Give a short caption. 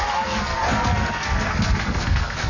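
Microphone handling noise as the mic is raised on its stand: irregular low bumps and rubbing picked up by the microphone itself.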